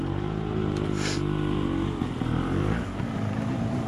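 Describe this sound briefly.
Off-road motorcycle engine approaching through the woods, growing steadily louder, its revs rising and falling as it rides the trail. A few short sharp clicks are scattered through.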